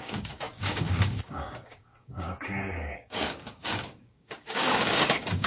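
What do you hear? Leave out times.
Black plastic drain pipe and its fittings being pushed and twisted together by hand while the solvent glue is still wet.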